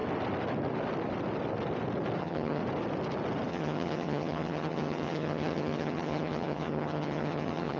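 Loud, steady wind rush on the microphone of a camera riding on a moving scooter, with the scooter's running noise mixed in beneath it.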